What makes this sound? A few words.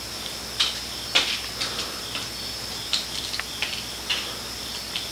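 clicks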